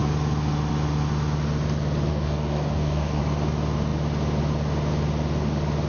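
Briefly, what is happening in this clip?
A Cessna 150's four-cylinder Continental O-200 engine and propeller running steadily in flight, heard from inside the cabin as a constant low drone.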